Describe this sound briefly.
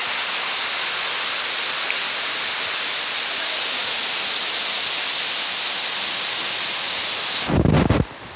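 Steady rushing of a waterfall heard up close, a dense even hiss strongest in the high range.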